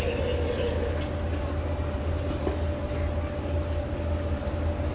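Steady low engine rumble with a faint constant tone running through it.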